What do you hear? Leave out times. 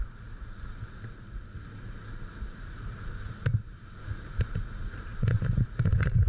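Snowboard sliding and carving down a snow slope: a steady hiss and scrape of the board on the snow, with low wind rumble on the microphone.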